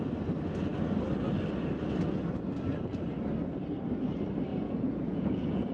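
Narrow-gauge passenger train carriage running along the track, heard from its open window: a steady rumble of wheels and carriage, with a few faint clicks.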